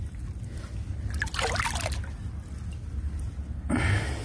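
Shallow river water splashing and trickling as a channel catfish is let go by hand and swims off, with a splash about a second in and a sharper one about three and a half seconds in.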